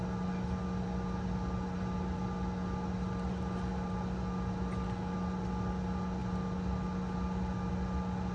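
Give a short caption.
Airliner cabin noise as the jet rolls along the ground: the engines and cabin air give a loud, steady drone with a constant low hum and fainter steady whines above it.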